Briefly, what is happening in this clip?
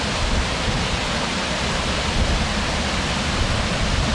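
Steady rushing splash of a small garden waterfall falling into a rock-lined pond.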